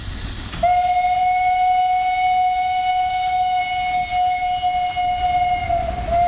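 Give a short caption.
Train whistle sounding in long steady blasts.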